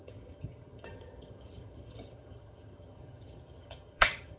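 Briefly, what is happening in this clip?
Glass bowls clinking: a glass mixing bowl set down on the table and an egg lifted out of another glass bowl. There are several sharp clinks with a short ring.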